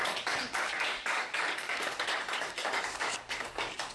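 A small audience applauding, a dense patter of hand claps that thins out and dies away near the end.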